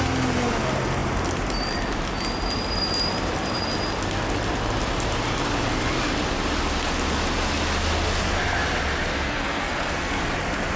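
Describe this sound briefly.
Steady hiss of heavy rain on a flooded road, with the low rumble of cars and a police car driving through the floodwater.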